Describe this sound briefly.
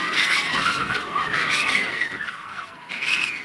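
A child's high-pitched squeals while riding a snow tube downhill.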